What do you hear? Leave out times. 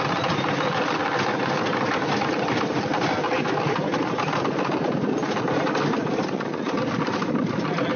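Scale-model Ransomes threshing mill running, belt-driven by a miniature steam traction engine: a steady mechanical hum with rapid, even clattering throughout.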